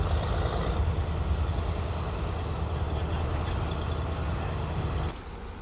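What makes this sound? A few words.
boat engine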